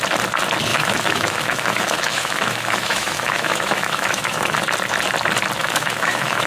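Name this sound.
boiling sauce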